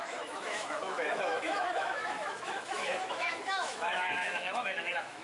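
A crowd of people talking over one another, with one voice wavering up and down about three and a half seconds in.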